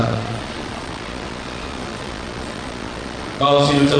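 A man speaking at a lectern microphone breaks off about half a second in and pauses for about three seconds, leaving only a steady hiss of room noise, then starts speaking again near the end.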